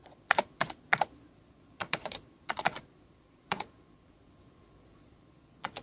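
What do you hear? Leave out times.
Keys on a Tandy Model 102 portable computer's keyboard being typed, about a dozen keystrokes at an uneven pace: single clacks and quick pairs and runs with pauses between, as a command is entered a character at a time.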